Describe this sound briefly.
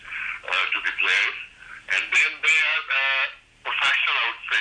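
Speech only: a man talking over a telephone line, his voice thin and narrow-band.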